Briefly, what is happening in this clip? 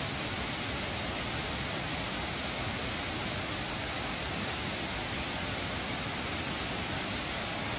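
Waterfalls rushing into a rock pool: a steady, even roar of falling water.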